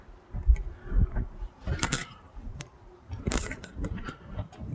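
Footsteps crunching on loose gravel, with a metallic jingling at every few steps.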